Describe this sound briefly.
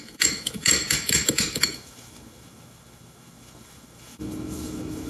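A metal fork beats egg yolk in a small glass bowl.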